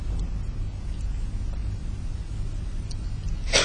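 Steady low rumble, with a short, sharper noise just before the end.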